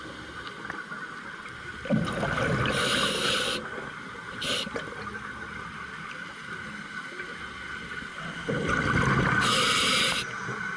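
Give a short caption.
Scuba diver's regulator breathing, heard close.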